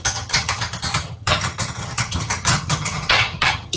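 A plastic chip falling down a wooden Plinko board, clicking rapidly and irregularly as it bounces off the pegs, with a few louder knocks near the end as it drops into a slot at the bottom.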